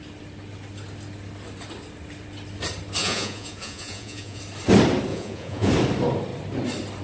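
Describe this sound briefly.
Cattle knocking against a metal feed barrier.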